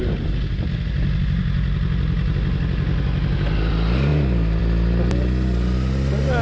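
Sport motorcycle engine running under way, with heavy wind rumble on the rider-mounted microphone; the engine note rises and falls about halfway through.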